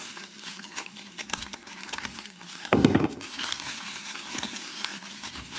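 Packing material crinkling and rustling as a package is unwrapped by hand, with many small crackles and a louder thump about two and a half seconds in.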